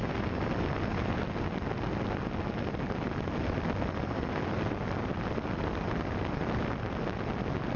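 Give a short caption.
DJI Phantom quadcopter's motors and propellers, heard from its onboard camera.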